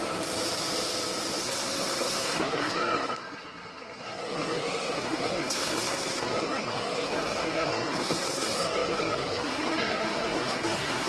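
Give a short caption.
Milling machine running, an end mill cutting the flats of a hexagon on a steel fitting held on a rotary table, with a steady whine from the machine and a high cutting hiss that comes and goes.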